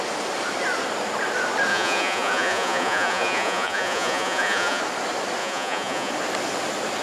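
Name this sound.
outdoor ambience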